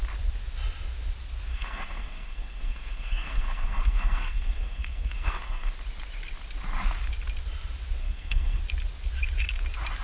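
Low, steady wind rumble on a helmet-mounted camera's microphone, with a climber's heavy breaths every second or two while he rests on the route pumped. A few light clicks sound near the end.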